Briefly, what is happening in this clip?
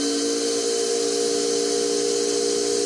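Surface grinder's electric motor and grinding wheel running at reduced speed on a variable speed controller, a steady whine of several tones over a hiss. The wheel is being brought up slowly from zero instead of starting at full speed, so that any wobble or defect shows before it reaches 3600 RPM.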